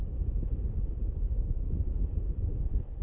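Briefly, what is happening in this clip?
Wind rushing over the camera microphone during paraglider flight, a steady low rumble of buffeting air.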